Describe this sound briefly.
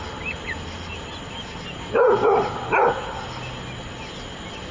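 Five short, sharp animal calls.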